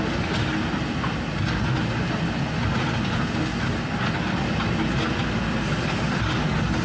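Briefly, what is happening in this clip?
Diesel engines of JCB 3DX backhoe loaders running steadily under load while a steel backhoe bucket digs through broken concrete and rubble, with several sharp clanks and knocks of metal on concrete.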